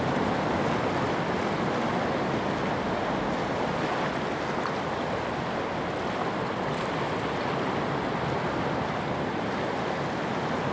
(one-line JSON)
{"title": "石門區德茂里, New Taipei City - the waves", "date": "2016-04-17 06:04:00", "description": "at the seaside, Sound of the waves\nZoom H2n MS+XY", "latitude": "25.29", "longitude": "121.52", "altitude": "4", "timezone": "Asia/Taipei"}